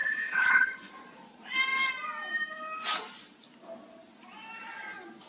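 Domestic cat meowing three times, each meow bending in pitch, the last one fainter. A short sharp noise falls between the second and third meows.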